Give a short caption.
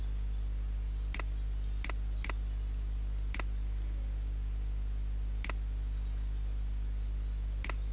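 Computer mouse button clicking.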